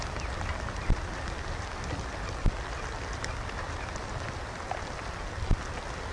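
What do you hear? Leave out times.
Steady rain falling, a constant hiss with scattered sharp ticks of single drops striking close to the microphone.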